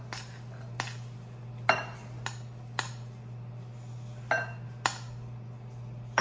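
A bowl and spatula clinking and knocking against a glass mixing bowl as cubed mango is tipped and scraped into it: about eight separate clinks, a few with a short ring, over a low steady hum.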